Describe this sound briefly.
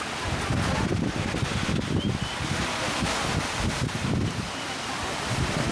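Wind gusting on the microphone in irregular low rumbles over the wash of the sea, with people's voices faintly in the background.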